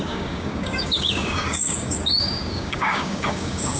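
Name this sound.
cicada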